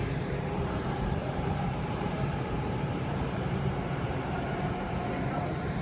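Inside a Seattle Link light rail car, a Kinkisharyo-built train running at speed: steady low rumble of the wheels on the track, with a faint, even whine over it.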